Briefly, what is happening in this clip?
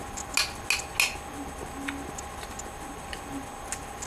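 A spoon clinking against a bowl in scattered clusters of sharp clinks while granola with milk is eaten, over a steady faint hum.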